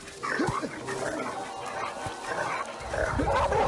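A dog growling and barking as it attacks a man, getting louder and more frantic from about three and a half seconds in.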